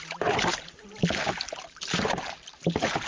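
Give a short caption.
Paddle strokes in river water as a small boat is paddled along.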